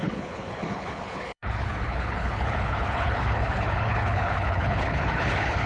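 Highway traffic: a tractor-trailer's engine and tyres making a steady low rumble with road hiss, growing slowly louder. The sound cuts out completely for a moment about one and a half seconds in.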